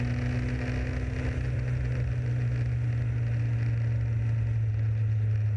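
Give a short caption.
Motorcycle engine running steadily at cruising speed, with wind noise rushing over the microphone.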